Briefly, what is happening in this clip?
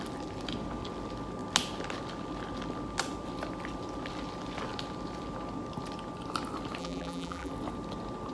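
People eating a seafood boil of crab legs, crawfish and shrimp.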